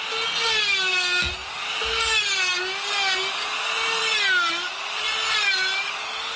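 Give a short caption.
Electric die grinder with a 1/4-inch-shaft coarse flame burr cutting into wood, rounding over carved letters. The motor's high whine runs without a break, its pitch dipping and recovering again and again as the burr bites in and is eased off.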